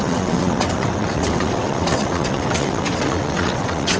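Steady background noise with a faint low hum that fades after about a second, and a few faint clicks roughly two-thirds of a second apart.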